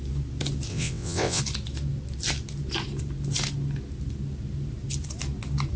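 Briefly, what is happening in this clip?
Soft white slime-like clay being squeezed and stretched between the fingers for ASMR, giving faint, irregular crackles and small pops, over a steady low hum.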